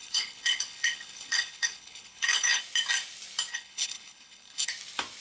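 A metal spoon clinking and scraping against a ceramic plate and the rim of a frying pan as fried egg is scraped off the plate into the fried rice. About a dozen sharp, irregular clinks, with a quick flurry about halfway through.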